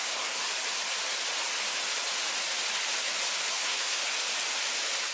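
Small waterfall pouring off a rock ledge onto rocks, a steady rush of falling water that drops away right at the end.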